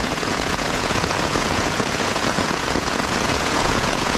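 Steady downpour of rain, a dense even hiss.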